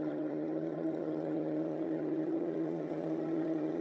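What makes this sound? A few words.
hum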